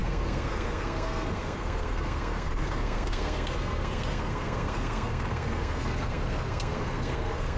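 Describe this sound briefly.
Mitsubishi Fuso truck's diesel engine running at low speed, heard from inside the cab as a steady low drone while the truck rolls along.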